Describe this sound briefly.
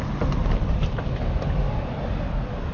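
Street and traffic noise heard from a moving bicycle: a steady low rumble.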